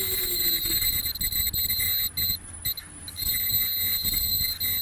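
Automatic KN95 mask-making machine running: a steady low mechanical rumble with light clatter under a constant high-pitched whine.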